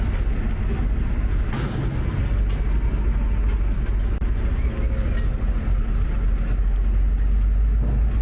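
A vehicle's engine running steadily nearby as a loud low rumble, with a faint knock about one and a half seconds in.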